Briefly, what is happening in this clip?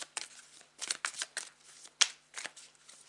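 A Jack O' Lantern Tarot deck being shuffled by hand: a quick, irregular run of short card flicks and slaps.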